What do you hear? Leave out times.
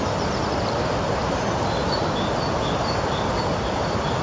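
Steady rushing of a high, fast-flowing river.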